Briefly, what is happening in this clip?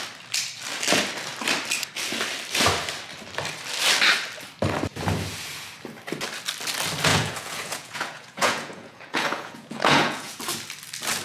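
Packages being unboxed by hand: a plastic poly mailer cut open and crinkled, a cardboard box handled, and packaged items set down on a wooden table, making a string of irregular rustles and dull thunks.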